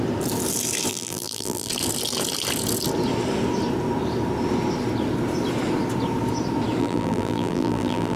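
Water poured from a glass jar splashing onto potted plants for about two and a half seconds, starting about half a second in, over a steady low drone.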